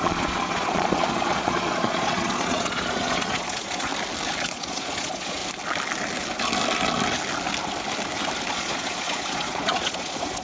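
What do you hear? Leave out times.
Water pouring from a pipe spout and splashing onto stones: a steady, loud rush and spatter.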